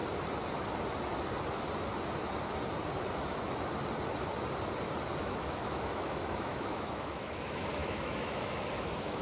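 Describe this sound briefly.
Creek water pouring over a rocky stone spillway below a culvert bridge in a heavy snowmelt-season flow: a steady, full rushing of falling and churning water.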